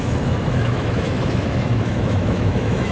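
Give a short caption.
Double-stack intermodal freight train rolling past close by: a steady rumble and clatter of the well cars' wheels on the rails.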